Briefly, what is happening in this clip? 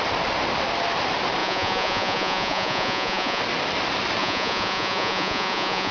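Jog Falls, a tall plunge waterfall, pouring into its rock gorge: a steady, even rush of falling water and spray.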